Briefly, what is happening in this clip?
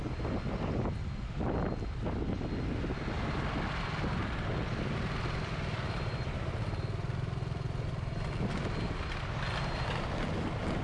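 Motor scooter running at low town speed, heard from the rider's seat as a steady engine drone mixed with road and wind noise.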